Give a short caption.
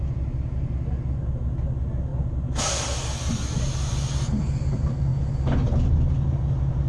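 Diesel railcar easing to a stop.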